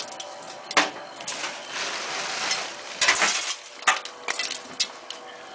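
Crackling and hissing of sawdust catching fire around a red-hot raku pot in a metal reduction can, with a few sharp clicks about one, three, four and five seconds in.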